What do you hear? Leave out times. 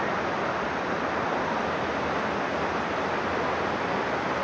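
Waterfall: the steady rush of falling water.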